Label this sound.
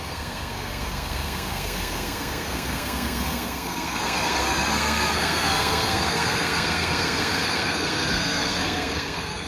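bus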